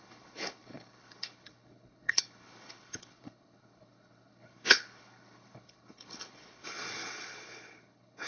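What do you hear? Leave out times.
A series of sharp knocks and cracks, each short and sudden.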